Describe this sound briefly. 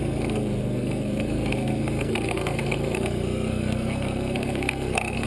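ATV engine running steadily under way, its pitch rising and falling a little with the throttle, with frequent short clatters and knocks as the machine rides over the rough dirt trail.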